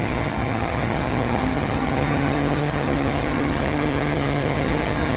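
KiHa 47 diesel railcar's engine throttling up as the train pulls away from the platform: a steady low hum, with a tone that rises gently in pitch from about one and a half seconds in.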